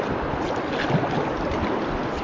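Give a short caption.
Double-bladed paddle dipping and pulling through river water in steady kayak strokes, with a few short splashes and water rushing past the kayak, and wind buffeting the microphone.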